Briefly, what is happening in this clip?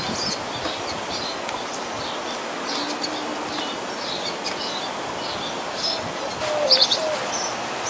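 A bird chirping.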